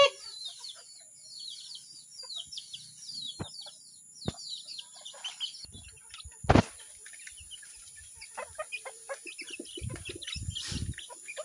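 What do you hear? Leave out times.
Chickens.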